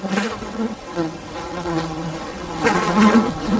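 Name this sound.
bumblebee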